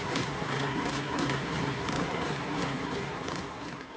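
Motor-driven feed pellet machine running while shrimp-head waste and bran are pressed through it into fish-feed pellets: a steady mechanical hum with a faint regular ticking, dropping a little in level near the end.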